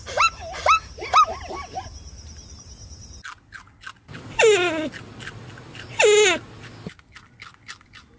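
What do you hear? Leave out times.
Animal calls: a quick run of about six short yelping calls, each dropping in pitch. After a pause come two longer calls that slide down in pitch.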